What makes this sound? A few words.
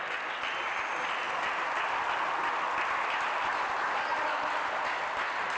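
applause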